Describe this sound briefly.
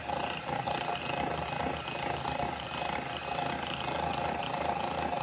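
Electric hand mixer running steadily, its beaters whisking a creamy mixture in a glass bowl.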